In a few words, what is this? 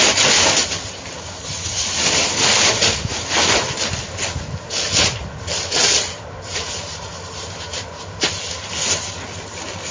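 paper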